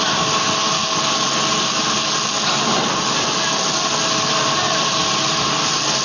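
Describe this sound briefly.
Wooden ship's launching cradle sliding down the slipway rails.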